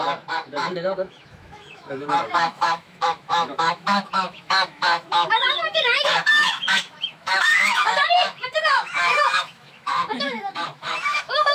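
Domestic geese honking loudly and repeatedly, several short calls a second with brief lulls: agitated calls of parent geese guarding their goslings as a person comes close.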